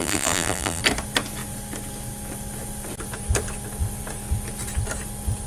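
Hand screwdriver with a Torx bit turning a door-handle mounting bolt into the truck door: small metal clicks and taps, the sharpest about half a second in, then a few soft low knocks.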